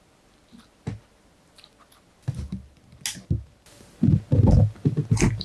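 A Pomeranian biting into and chewing a homemade dog waffle, close up: mouth clicks and wet chewing bites that start about halfway in and are loudest near the end.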